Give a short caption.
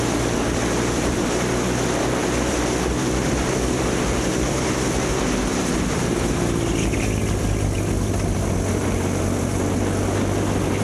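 Kid kart's small two-stroke engine running hard during a race.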